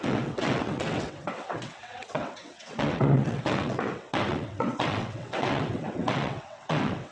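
Timber boards and bamboo props clattering as formwork is knocked loose from under a concrete slab and dropped: irregular wooden knocks and bangs, two or three a second.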